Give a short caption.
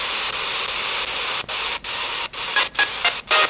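Tecsun portable radio hissing with FM static while being tuned between stations.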